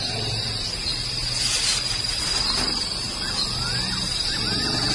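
Crickets chirping in a steady high trill, with a low rumble underneath at times.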